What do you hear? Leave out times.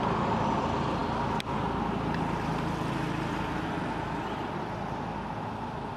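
Road traffic.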